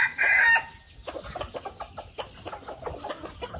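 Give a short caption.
Red junglefowl roosters crowing.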